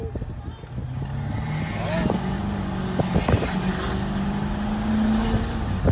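Truck engine and exhaust heard from inside the cabin. The engine pulls steadily under acceleration, its pitch rising slowly throughout, with a few short sharp sounds in the second half.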